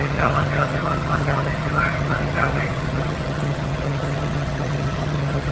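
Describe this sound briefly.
Diesel railcar standing still with its engine idling, a steady low hum.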